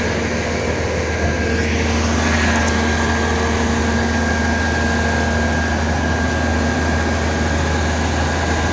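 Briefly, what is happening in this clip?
NABI 60-BRT articulated CNG bus standing at the stop with its engine idling.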